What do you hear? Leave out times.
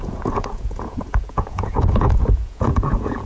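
Underwater knocks and scraping of stone against stone on the seabed, over low muffled rumbling, as a rock is shifted.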